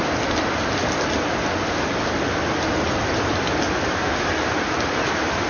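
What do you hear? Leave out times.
Heavy rain falling steadily.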